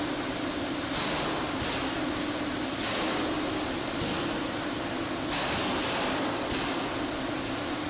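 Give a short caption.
Air-driven paint circulation pumps running.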